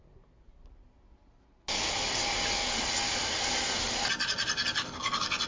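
A steady hiss of running water starts suddenly about one and a half seconds in, then gives way to quick, repeated scraping strokes of a razor shaving through lather.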